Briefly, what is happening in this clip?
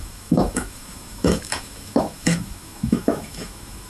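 Black platform high heels stepping on a wooden floor: a slow, irregular run of sharp clacks.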